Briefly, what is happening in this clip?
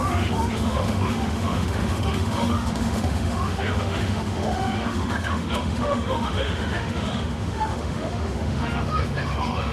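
Winged sprint cars' V8 engines running on a dirt oval, a loud steady drone, with people talking close by over it.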